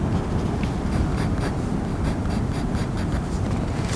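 Pencil lead scratching on drawing paper in quick, short hatching strokes that repeat a few times a second, faint.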